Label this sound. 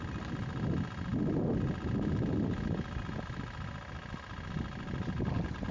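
motor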